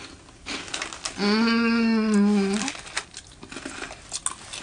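Plastic snack bag crinkling and corn puffs crunching while being chewed. A long closed-mouth hum of approval, "mmm", lasts about a second and a half, starting around one and a half seconds in.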